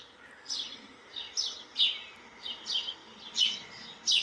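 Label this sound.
bird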